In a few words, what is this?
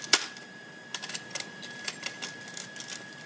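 angle grinder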